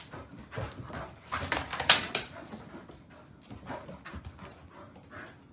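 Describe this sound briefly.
Old English Sheepdog puppy playing rough with a ball on a wooden floor, really noisy: irregular clusters of scrabbling paws, knocks and thuds, mixed with the puppy's own breathing and vocal noises.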